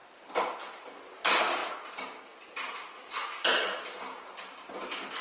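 Plastic smoke detector being twisted onto its ceiling mounting plate: a handful of sharp plastic clacks and scrapes, each trailing off quickly, the loudest about one and a half seconds in.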